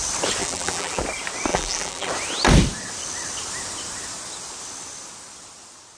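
A few soft footsteps and small clicks over quiet outdoor background, then a car door shut with one solid thunk about two and a half seconds in. The background then fades away.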